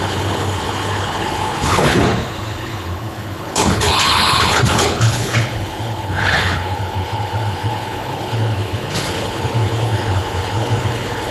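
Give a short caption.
A powered Haas VF-2 machining center hums steadily, with a few constant tones. Several clunks and longer sliding rattles of its sheet-metal enclosure doors sound over the hum.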